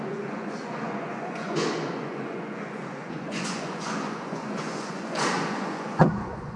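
Ice hockey play in a rink hall: skate blades scraping the ice in several short strokes and sticks working the puck over the steady hum of the arena, with one sharp knock about five and a half seconds in.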